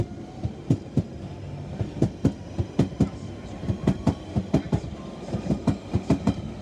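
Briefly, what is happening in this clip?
London Underground Central line 1992 stock train pulling away past the platform.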